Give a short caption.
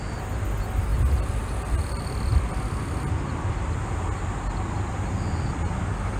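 Summer field ambience: a steady hiss of insects, with a few short high chirps here and there and an uneven low rumble underneath.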